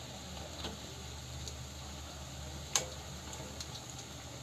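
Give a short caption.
Oil sizzling steadily as urad dal vadas deep-fry in a kadai on a low flame, so the carrot inside cooks through. Sharp clicks of a wire skimmer against the pan.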